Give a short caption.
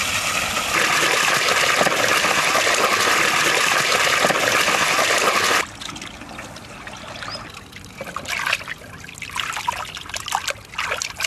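Water gushing from a wide hose pipe into a large aluminium pot, a steady pour.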